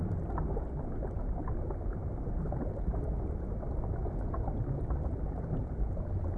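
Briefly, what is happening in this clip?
Underwater ambience: a steady, muffled rumble of water with nothing high-pitched and slow swells in level.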